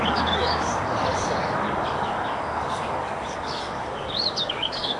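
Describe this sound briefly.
Goldfinch calls.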